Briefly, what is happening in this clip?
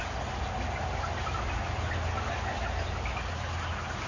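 Water running down the glass face of a tall wall fountain, a soft even wash, over a steady low rumble.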